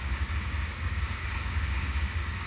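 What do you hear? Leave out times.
Motorcycle riding on a gravel road, heard through a bike-mounted action camera: heavy wind rumble on the microphone over the engine and the tyres on gravel.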